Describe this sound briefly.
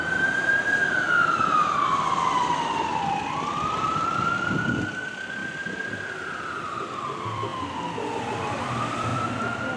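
Fire engine's siren sounding a slow wail.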